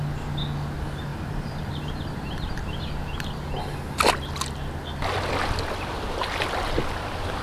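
Small creek's water flowing and trickling, with a few sharp clicks about four seconds in.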